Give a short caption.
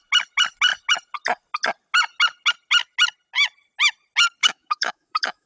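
White-tailed eagle calling.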